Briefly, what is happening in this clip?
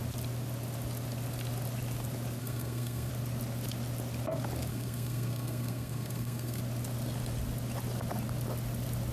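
Crickets crawling and feeding in a plastic tub: faint scratching and crunching over a steady low hum, with a few sharper knocks.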